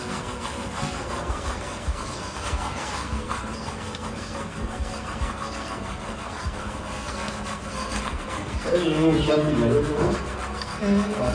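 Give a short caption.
A horse's coat rubbed and scratched by hand: a steady dry rubbing rustle.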